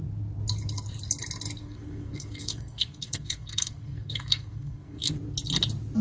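Distilled water poured from a plastic jug into the cells of a lead-acid deep-cycle battery to top off its water level: faint trickling with irregular small clicks and splashes, over a steady low hum.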